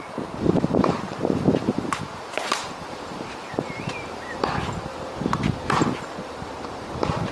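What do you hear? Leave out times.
Tennis balls struck with a racket and bouncing on a hard court during a groundstroke rally.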